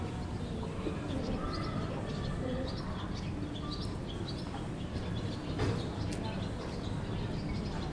People chatting. Birds tweeting in the background.